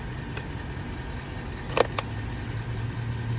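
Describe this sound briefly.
A steady low engine rumble, as of an idling engine.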